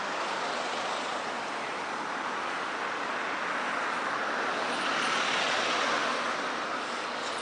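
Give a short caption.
Street traffic noise from passing cars.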